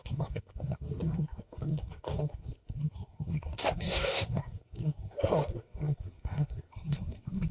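Close-miked chewing of rice and curry, with low thumps about twice a second and wet mouth clicks and smacks. A loud breathy rush comes about four seconds in.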